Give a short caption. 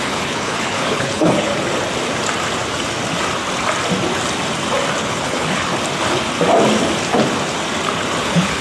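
Water lapping and splashing around a canoe-sport boat being paddled.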